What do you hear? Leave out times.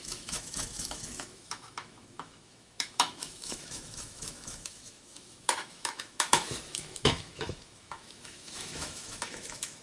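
Mini Phillips screwdriver driving the small screws of a laptop's bottom cover back in: faint, irregular clicks and ticks of the bit and screws, with a few short stretches of soft scraping and handling.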